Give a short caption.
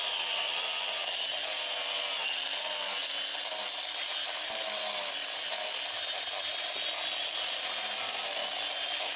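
Electric angle grinder with a sanding pad running steadily and sanding a leaf-spring steel throwing-knife blade, a high grinding hiss over the motor's whine, whose pitch wavers up and down as the pad bears on the steel.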